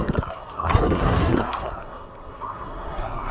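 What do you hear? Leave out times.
Sea surf and wind at a beach.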